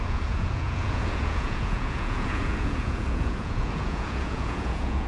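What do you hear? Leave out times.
Steady rainy-day street ambience: a constant low traffic rumble under an even hiss of rain and wet road noise, with no single distinct event standing out.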